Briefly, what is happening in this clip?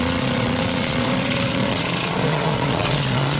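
Several front-wheel-drive demolition derby cars' engines revving at once, their pitches repeatedly rising and falling over a constant wash of noise.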